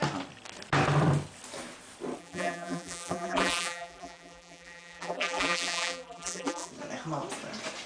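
Clatter and knocks of jars and a kitchen cupboard door being handled, in a few separate sharp strokes, the loudest about a second in.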